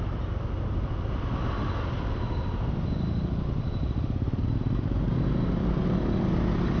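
Motorbike riding through city traffic: its engine running and steady road noise, with other vehicles close by. A low hum grows a little louder in the second half.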